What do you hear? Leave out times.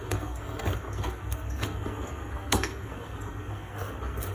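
A table knife spreading mustard and mayonnaise along a split, buttered baguette: faint scraping with small irregular clicks as the blade catches the crumb and crust.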